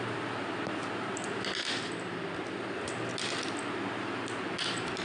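Several short sharp clicks and taps from a cardboard tube and a pencil being handled and turned by hand, the loudest a little over a second in, over a steady background hiss.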